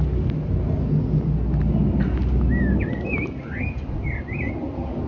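A songbird singing one short phrase of quick, swooping whistled notes about three seconds in, over a low steady rumble that stops at about the same time.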